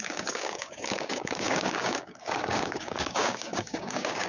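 Crinkling and rustling of an MRE cookie pouch's plastic packaging as it is handled, with a brief lull about halfway through.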